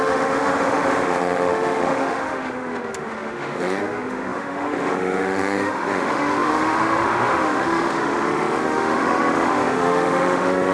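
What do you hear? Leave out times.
Citroën 2CV 602 cc air-cooled flat-twin engine of a kart cross racing hard, heard from on board the kart.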